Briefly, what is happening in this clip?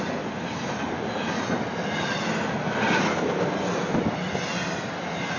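Loud, steady rumble of a freight train's double-stack container well cars rolling past, steel wheels on rail with repeated clacks as the wheel sets go by.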